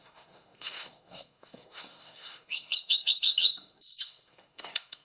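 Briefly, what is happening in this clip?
Three-week-old Border Collie puppies squeaking and squealing as they scramble about a wooden whelping box.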